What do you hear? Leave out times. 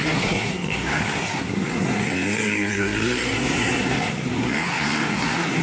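Racing ATV engines running hard around a dirt track. Their pitch keeps rising and falling as the riders rev and ease off, with overlapping engine notes.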